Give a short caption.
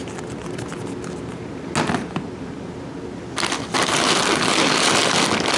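A few sharp clicks and clacks of plastic mobile phones being handled and set down on a pile.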